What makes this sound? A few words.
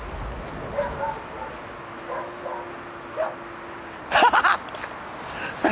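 explosion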